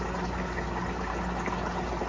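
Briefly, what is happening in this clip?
Water pouring and splashing into a new Fiji 24 acrylic reef sump as the tank's overflow drain line starts flowing.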